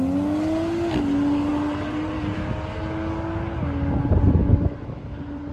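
Turbocharged 2JZ inline-six in a Datsun 280ZX drag car at full throttle, heard from behind as it pulls away down the strip. Its steady high note dips twice, about one and four seconds in, as the TH400 automatic shifts up, and it fades with distance.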